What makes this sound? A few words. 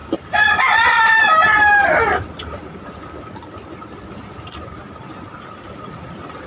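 rooster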